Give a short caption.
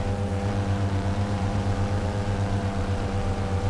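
Paramotor's two-stroke engine and propeller running steadily in flight, a loud, rattly drone with a fast even pulse.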